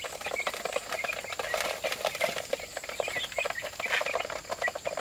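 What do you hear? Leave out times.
Young chickens feeding from a plastic tray: quick pecking taps mixed with soft peeps and clucks.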